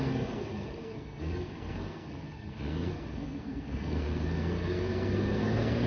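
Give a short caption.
Vehicle engine revving under load during a tow attempt to pull a tipper truck bogged in wet ground free.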